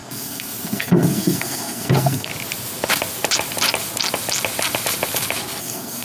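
Two handling knocks, then a run of short crackling pops as water is added to a wet cloth under a hot soldering iron and boils into steam, steaming a dent out of the wood.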